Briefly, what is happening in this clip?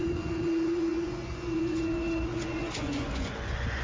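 Level crossing barrier motor whining at one steady pitch as the barrier arms rise.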